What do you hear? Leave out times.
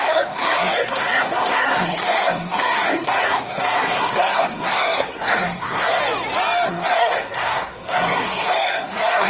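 Mikoshi bearers shouting a rhythmic carrying chant in chorus as they carry the portable shrine. The many voices keep up a steady beat of short calls without a break.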